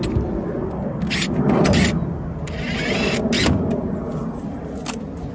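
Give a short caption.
Clicks and knocks of a polycarbonate sheet and the greenhouse's metal frame being handled as the sheet is fitted.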